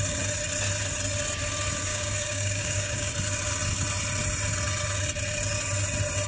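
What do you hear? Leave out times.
Hermetic refrigeration compressor of a commercial freezer running, a steady low hum with a fainter steady whine above it.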